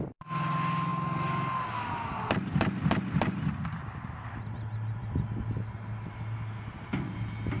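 M2 Bradley Fighting Vehicle firing a burst of four shots, about three a second, from its 25 mm chain gun over its running engine. A steady whine dips in pitch just before the burst, and afterwards the engine keeps running with one fainter bang.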